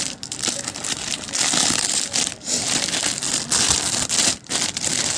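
Thin clear plastic wrapping around a folded saree crinkling and rustling as it is handled and pulled open, in irregular crackles with short louder spurts.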